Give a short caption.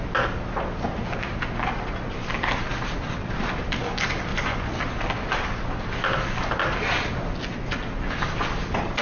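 Scattered light clicks, taps and rustles of papers being handled and people moving in a quiet courtroom.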